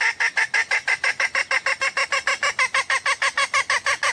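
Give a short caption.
Female red junglefowl calling.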